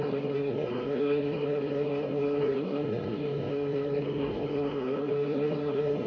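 Vehicle engine running at a steady speed, its pitch held level, over a hiss of road and wind noise.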